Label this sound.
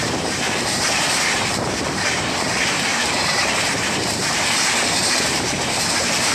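passenger train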